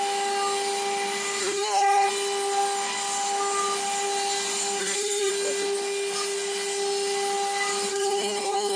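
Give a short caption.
Water-cooled stone CNC router spindle running while its cutter carves grooves into a stone slab: a steady whine over grinding noise, with a few brief louder swells.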